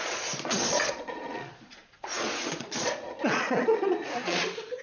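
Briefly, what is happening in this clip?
People blowing hard into rubber balloons to inflate them: repeated forceful puffs of breath, with a few short squeaks from the balloons and some laughter.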